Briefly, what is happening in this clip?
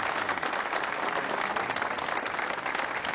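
Crowd applauding.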